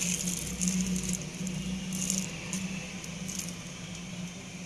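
Plastic food-prep glove crinkling and water sloshing in a steel bowl as a floured chicken piece is dipped and let go, in irregular rustles that die down after about three and a half seconds. A steady low hum runs underneath.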